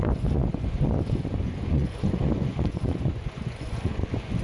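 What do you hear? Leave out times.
Wind buffeting the microphone of a camera on a moving bicycle, in uneven gusts throughout.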